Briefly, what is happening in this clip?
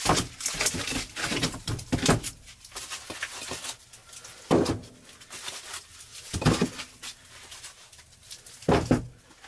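Split firewood logs being stacked by hand, knocking together in irregular wooden clunks, with rustling and handling noise between the knocks.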